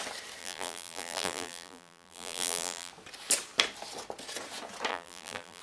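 Sheets of paper rustling and crinkling as they are handled and leafed through: a run of short rustles, the sharpest a little under three and a half seconds in, dying away near the end.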